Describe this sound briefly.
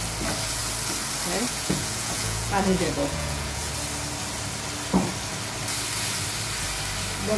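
Spice paste with dried fish and jackfruit seeds sizzling steadily in a frying pan after a little water has been added to cook it down, with a wooden spatula stirring and scraping through it.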